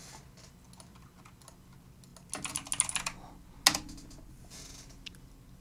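Typing on a computer keyboard: faint scattered keystrokes, with a quick flurry of louder clicks about two and a half seconds in and a single sharp click about a second later.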